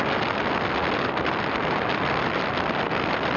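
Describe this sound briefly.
Steady, unchanging rush of wind and propeller noise from an X8 FPV model aircraft cruising, picked up by the GoPro it carries, with a faint thin high tone held throughout.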